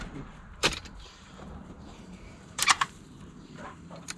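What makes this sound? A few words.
post-hole digger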